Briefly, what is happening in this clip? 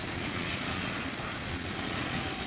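Freight train of covered hoppers and tank cars rolling past.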